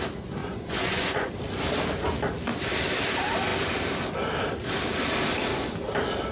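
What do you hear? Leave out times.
Breath blown hard through a drinking straw onto wet acrylic paint, pushing it across the canvas.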